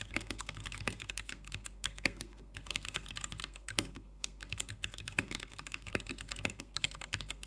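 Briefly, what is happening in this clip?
Royal Kludge RK84 mechanical keyboard with tactile brown switches being typed on fast and without stopping. The key clacks come in a dense run, broken by a few brief pauses.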